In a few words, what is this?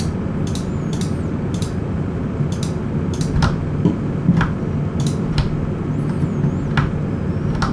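computer mouse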